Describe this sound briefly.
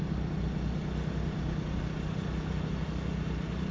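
An engine idling steadily close by. Faint engine notes rise and fall in the background.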